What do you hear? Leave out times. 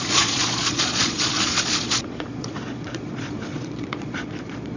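A hand in a thin plastic glove kneading raw ground meat in a glass bowl.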